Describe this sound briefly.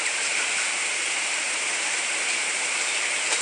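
Steady hum and rush of a broiler house's ventilation machinery.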